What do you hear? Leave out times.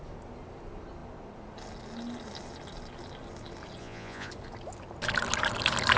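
Distilled water pouring from a plastic gallon jug through a plastic funnel into a car's drained radiator, a steady trickle.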